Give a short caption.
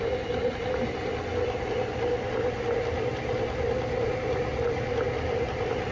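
A surface grinder's flood coolant system running: a steady machine hum with water-soluble-oil coolant trickling down into the skimmer tank.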